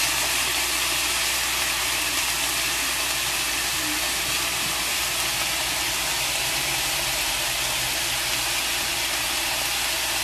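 Pork ribs searing in oil in a frying pan, sizzling with a steady frying hiss.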